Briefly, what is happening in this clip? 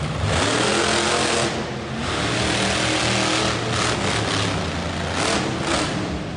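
Monster truck's supercharged V8 revving hard as the truck drives across the dirt, the engine surging up and falling back again and again.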